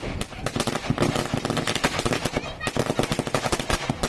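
A string of firecrackers going off on the ground: a rapid, irregular run of many small bangs each second, starting suddenly.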